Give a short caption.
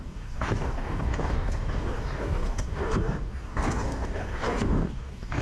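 Mountain bike riding down a dirt flow trail: wind rushing over the microphone and tyres rumbling on the dirt, with a series of sharp knocks and rattles from the bike as it hits bumps.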